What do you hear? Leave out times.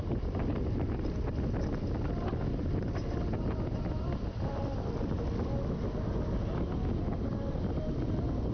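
Steady wind rumble buffeting an action camera's microphone while cycling.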